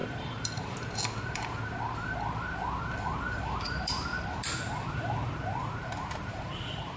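An emergency-vehicle siren in a rapid yelp, a rising whoop repeating about three times a second, over a steady low rumble like traffic. A few sharp clicks sound, the loudest about four and a half seconds in.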